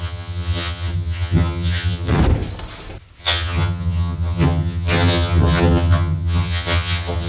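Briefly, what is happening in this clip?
Hand ratchet and socket clicking in quick runs as bolts on an old motorcycle are turned, with metal tools knocking and clinking against the frame in between.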